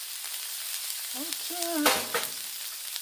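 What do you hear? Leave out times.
Chopped onion, pepper, celery and smoked sausage sizzling steadily on a Blackstone flat-top griddle.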